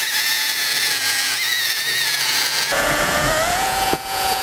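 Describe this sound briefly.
KM Grand LR-C160 16-inch cordless electric chainsaw, running on two batteries, cutting through a log: a loud, steady motor whine over the chain tearing into wood. Its pitch dips and recovers as the load changes.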